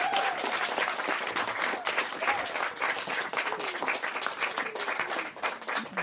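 Audience applauding, with a voice or two heard over the clapping at the start. The clapping thins out and fades away near the end.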